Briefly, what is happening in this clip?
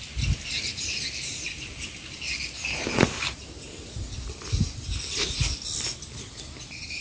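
Garden ambience of insects and birds chirping in a steady, finely pulsing high chorus.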